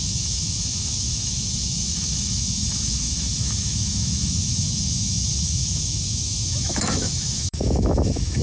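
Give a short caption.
Steady outdoor background of low rumble and hiss.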